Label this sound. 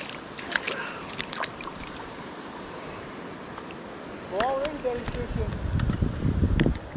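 fish splash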